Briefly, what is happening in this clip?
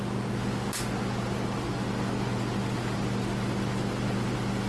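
Steady hum of electric shop fans.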